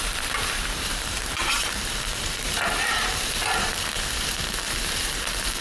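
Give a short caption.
Chorizo and vegetables sizzling on the steel cooktop of a 36-inch Blackstone griddle, while two metal spatulas scrape and clack against the steel, chopping and turning the food.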